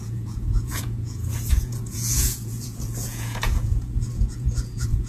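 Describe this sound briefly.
Marker nib scratching over cardstock in quick, irregular colouring strokes. The marker is running low on ink and needs a refill. A low steady hum sits underneath.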